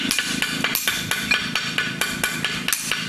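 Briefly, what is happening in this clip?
Metal being struck with a hammer.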